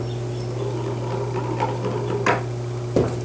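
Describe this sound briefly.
A handful of short, sharp knocks and clicks from someone handling a homemade PVC air cannon.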